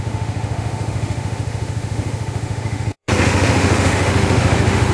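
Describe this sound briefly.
Small stationary engine on a cart-mounted rice mill running steadily with a low hum.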